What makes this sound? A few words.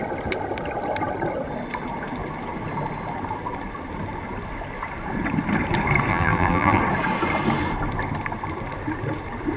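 underwater bubbles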